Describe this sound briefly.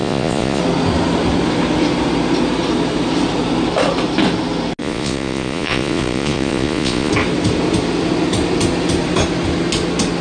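Steady motor hum with a fixed low tone in a kitchen.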